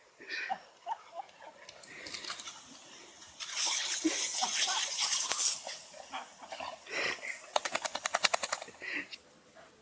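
A lawn sprinkler spraying, heard as a hiss, then rapid regular ticking at about nine ticks a second, the sound of an impact sprinkler's arm. A dog gives a few short high yelps about half a second in.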